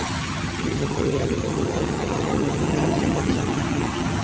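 Surf breaking and washing over the shallows and up the beach: a steady rush of water with a heavy low rumble, growing louder near the end.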